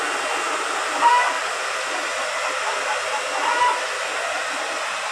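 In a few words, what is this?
hiss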